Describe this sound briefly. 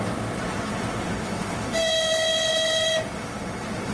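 A train running at speed along the track, heard from on board as a steady rumble.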